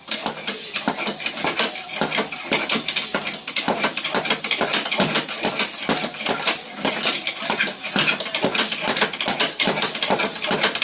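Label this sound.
speed bag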